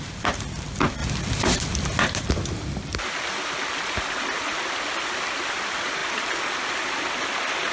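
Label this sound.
stream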